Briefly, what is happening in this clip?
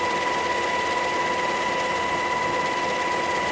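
Steady aircraft engine drone with a constant high whine, the cabin noise of an aircraft in flight.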